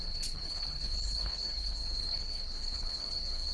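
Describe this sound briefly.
Night insects trilling in a steady, unbroken high-pitched chorus.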